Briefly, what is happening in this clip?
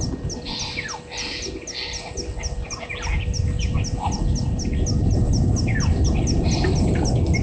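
Wild birds calling at a bush waterhole: many short, falling chirps and calls.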